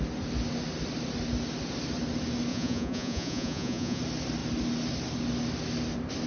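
Gravity-feed paint spray gun hissing steadily as it lays down a light white base coat, with two brief breaks in the spray.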